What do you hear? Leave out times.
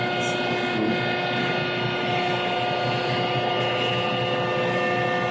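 Steady hum of running industrial machinery, with several steady whining tones held over a constant rushing noise.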